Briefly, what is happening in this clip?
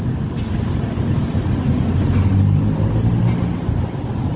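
Steady low outdoor rumble.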